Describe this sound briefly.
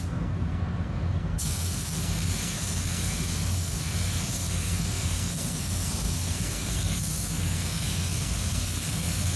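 Air spray gun hissing steadily while spraying base-coat paint.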